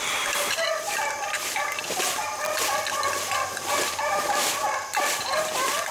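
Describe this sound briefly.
A pack of beagles baying continuously on a rabbit's track, several voices overlapping, with brush rustling close by.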